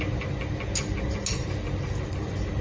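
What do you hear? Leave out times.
White plastic spoon stirring and scooping nut powder in a stainless-steel mixer-grinder jar, with about five light clicks and taps against the jar over a steady low hum.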